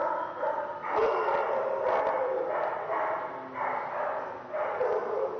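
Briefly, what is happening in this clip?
A group of dogs barking, howling and yipping at play.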